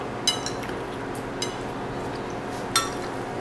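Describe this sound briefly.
Chopsticks clicking and tapping against ceramic plates of spaghetti.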